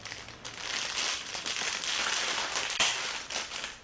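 Clear plastic snack bag crinkling as it is handled and pulled open by hand, with one sharp snap about three seconds in.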